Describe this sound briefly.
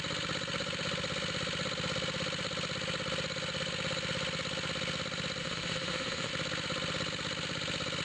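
Small air-cooled single-cylinder engine running steadily, belt-driving a water pump. Its head gasket is leaking at the side of the head, which the owner thinks makes the exhaust note throatier.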